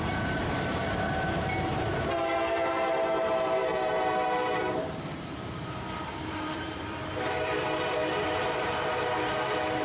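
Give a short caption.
Norfolk Southern freight train passing close by: diesel locomotives rumbling.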